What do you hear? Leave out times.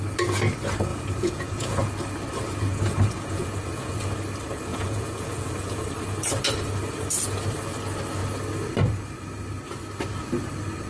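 Wooden spatula stirring vegetables and chicken in a granite-coated pot, with irregular sharp clacks and knocks of the spatula and glass lid against the pot.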